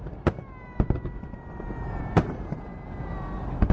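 Aerial fireworks shells bursting: single sharp bangs about every half second to second, then a quick run of several bangs near the end, over a continuous low rumble.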